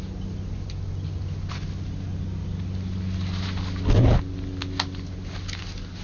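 A motor running steadily with a low hum, and a loud thump about four seconds in.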